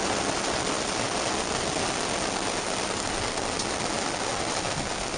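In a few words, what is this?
rain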